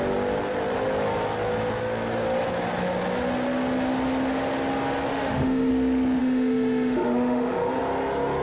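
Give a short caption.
McLaren twin-turbo V8 running under load on a chassis dynamometer, its pitch climbing and levelling off several times as it is held and revved through the low gears, with a thin high whine above the engine note.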